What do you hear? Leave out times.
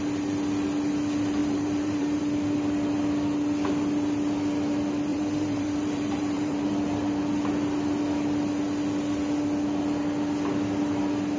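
Automatic maxi-roll toilet tissue band saw cutting machine running: a steady motor hum with one clear tone over a constant mechanical whir.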